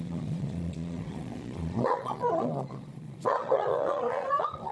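A German Shepherd whining and yelping in high, wavering cries, starting about two seconds in and growing louder after a short pause. A steady engine hum runs underneath at first.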